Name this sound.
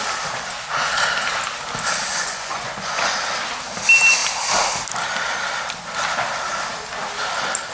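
footsteps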